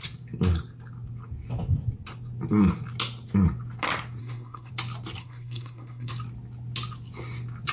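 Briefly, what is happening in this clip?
Close-up chewing and lip-smacking as baked pig feet are eaten by hand, with many short wet clicks over a steady low hum.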